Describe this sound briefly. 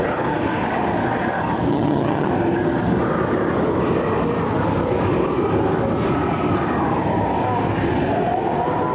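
Dinosaur-scene soundtrack of a dark ride heard through a camcorder microphone: a steady, dense rumble with wavering tones over it.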